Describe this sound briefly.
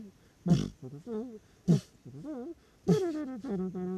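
Male voices singing a slow, wavering tune with long held notes, broken by several sharp thumps between phrases.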